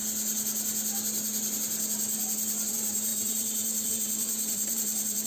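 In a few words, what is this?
background hum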